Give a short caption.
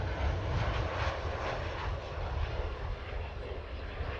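Airbus A320 jet airliner on final approach with its landing gear down: its jet engines give a steady rumble and rush that slowly eases as it passes.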